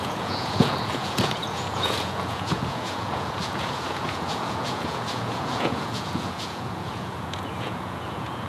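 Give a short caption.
Irregular footsteps of a horse and a person on a gravel paddock.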